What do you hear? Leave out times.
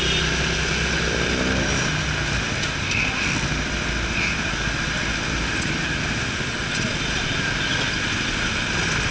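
Motorcycle engine running at low speed in slow city traffic, with other vehicles' engines around it. Late on, a larger vehicle passes close alongside: its engine rises, bends in pitch and becomes the loudest sound before easing off.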